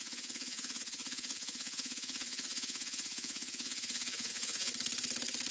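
Small electric air pump on the valve of an Exped AirMat sleeping mat, running steadily with a fast, even buzz as it inflates the mat.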